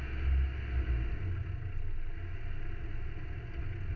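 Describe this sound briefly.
Ford Ranger four-wheel drive driving along a rough dirt track: steady engine and tyre rumble that swells and eases.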